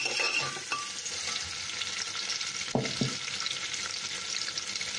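Sliced onions sizzling in hot oil in a pressure cooker while a steel spoon stirs them, scraping against the pot. Two quick knocks about three seconds in.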